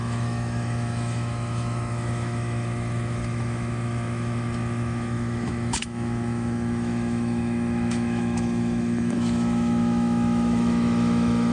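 1996 Goodman 4-ton heat pump outdoor unit humming steadily in its defrost cycle, a compressor-type drone with strong steady tones. A single sharp click or knock comes about five and a half seconds in, and a few faint ticks follow.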